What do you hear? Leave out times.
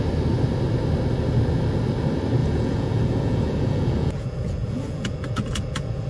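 Car engine idling, a steady low rumble heard from inside the cabin.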